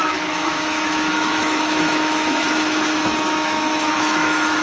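Samsung POWERbot robot vacuum running: its suction motor gives a steady, even hum with a constant whine over it as the robot cleans a tile floor.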